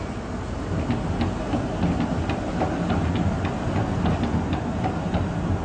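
Articulated tram passing, its wheels clacking over rail joints: a run of sharp, irregular clacks, about three or four a second, from about half a second in until near the end, over a low rumble.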